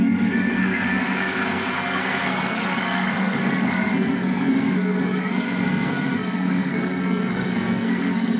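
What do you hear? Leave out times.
Diesel engines of a Regional Railways Class 158 multiple unit running with a steady drone.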